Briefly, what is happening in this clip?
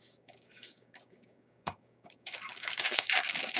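Hockey card pack wrapper being torn open and crinkled.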